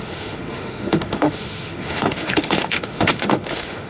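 Irregular knocks and taps, in quick clusters through the middle: a freshly landed striped bass flopping in a landing net against the boat deck, with the net frame and tackle rattling.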